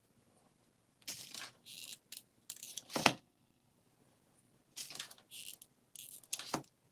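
Hands handling craft materials at a work mat: short, scratchy rustles and rubs in two clusters, a few seconds apart, with the sharpest, loudest one about three seconds in.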